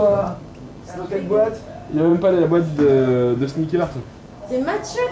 Batmat room
a microphone and a JamMan in the room.